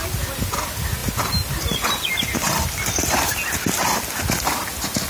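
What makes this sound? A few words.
horse hooves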